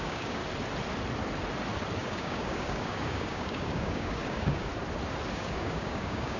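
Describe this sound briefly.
Rushing whitewater of a flooded river rapid heard from a kayak in it, a steady loud rush with wind buffeting the microphone. The rush swells a little in the later part.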